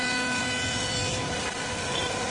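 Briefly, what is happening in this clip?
CNC wood-carving router running steadily, its spindle giving a pitched whine over the noise of the bit cutting wood.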